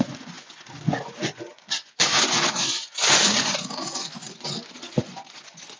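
Aluminium foil crinkling and rustling in several bursts as it is pressed and folded around the lid of an electric roaster.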